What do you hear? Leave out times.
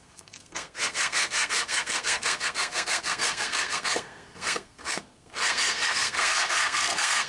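Hand sanding of a filler-putty wing fillet on a balsa model airplane.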